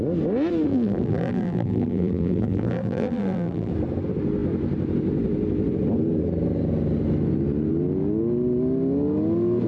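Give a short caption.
Sport motorcycle engines revving.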